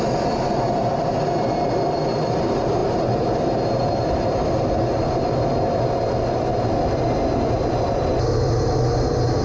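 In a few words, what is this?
jet engine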